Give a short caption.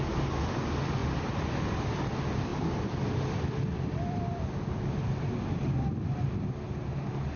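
Wind buffeting the microphone over water noise.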